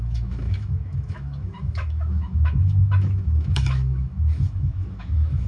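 Chickens clucking in short, scattered calls over a loud low rumble.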